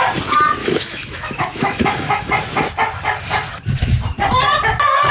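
Poultry clucking and calling in short, repeated calls, loudest just at the start and again about four and a half seconds in.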